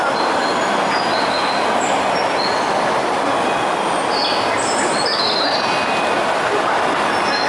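Steady outdoor background noise with scattered short, high bird chirps, busiest about halfway through.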